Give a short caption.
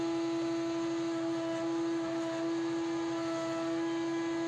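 Wood-Mizer WM4500 industrial band sawmill running and sawing through a log: a steady machine hum with a constant pitched whine that does not change.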